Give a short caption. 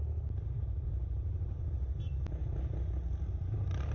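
Dirt bike and ATV engines running on a trail, a steady low engine drone with revs rising and falling as riders pull away and pass.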